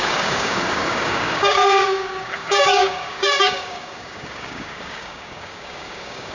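Truck air horns sounding about one and a half seconds in: a long blast, a second one, then two short toots, over the steady noise of heavy trucks driving past.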